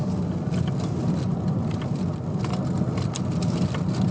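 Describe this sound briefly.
Car driving, heard from inside the cabin: steady engine and tyre rumble on tarmac, with scattered light clicks and rattles.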